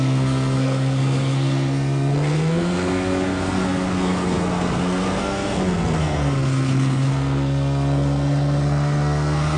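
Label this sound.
airplane engine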